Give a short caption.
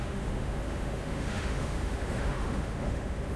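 Steady low rumble of engine and road noise heard from inside a moving vehicle, with a few brief swells of hiss as oncoming traffic passes.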